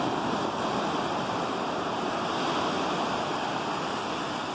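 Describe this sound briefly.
Ocean surf breaking and washing up a sandy beach: a steady rushing of water that swells louder and eases back as the waves come in.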